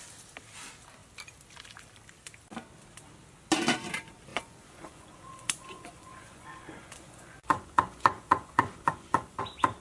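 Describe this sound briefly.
Cleaver chopping on a thick wooden chopping block.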